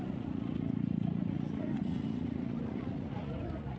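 Many children's voices talking over one another at close range, with a steady low hum underneath.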